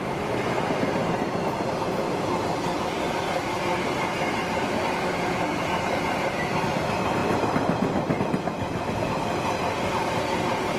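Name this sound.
freight train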